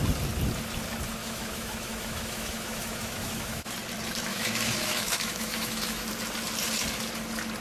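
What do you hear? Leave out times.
Steady rain falling on a paved driveway, swelling in a few louder spells, with a pickup's engine running as a low steady hum underneath.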